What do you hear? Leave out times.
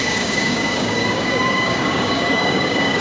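Southern electric multiple-unit train running past along the platform.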